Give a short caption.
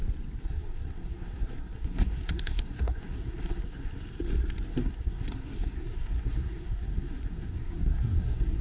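Mountain bike rolling over a dirt road: a steady, uneven low rumble of the tyres and wind on the microphone.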